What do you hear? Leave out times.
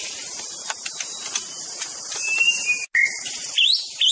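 White-rumped shama singing.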